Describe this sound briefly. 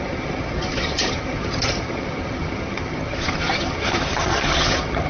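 Cardboard and paper being handled in a homemade puppet theatre as stick puppets and a painted backdrop card are moved: a few scattered light knocks and rustles.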